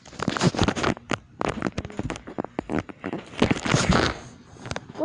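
Rustling, clicks and knocks of a phone being handled and swung around while the person holding it moves, loudest in two clusters, one about a second in and another about four seconds in.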